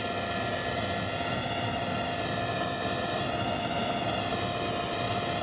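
Old Russian twin-turbine transport helicopter running on the ground just after landing: a steady turbine whine made of several even tones over rushing rotor and engine noise.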